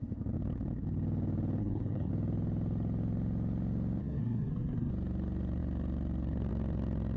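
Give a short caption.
Triumph Scrambler 1200 XC's 1200 cc parallel-twin engine running under way, its note rising and falling several times as the throttle is opened and closed.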